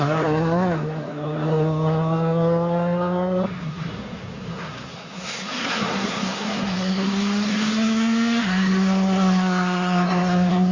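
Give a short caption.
Škoda Fabia R5 rally cars' turbocharged four-cylinder engines at full throttle as they pass one after another.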